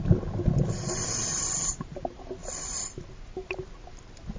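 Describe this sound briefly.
Scuba diver breathing underwater through a regulator.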